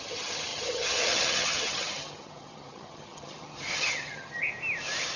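Peacock shivering its fanned train in courtship display, a dry rustling rattle of the feathers in bursts: a long one about half a second in, shorter ones near the end. Bird calls sound softly over it, with chirps near the end.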